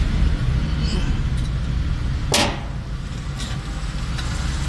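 One sharp metallic click about halfway through as pliers work the steel float arm of a fuel gauge sender unit, bending it, over a steady low background rumble.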